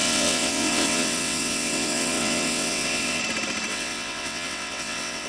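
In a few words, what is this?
lawn mower engine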